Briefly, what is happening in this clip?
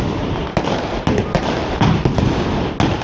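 Aerial fireworks going off in a rapid, irregular string of sharp bangs and crackles.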